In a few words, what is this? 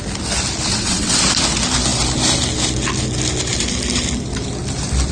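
plastic bag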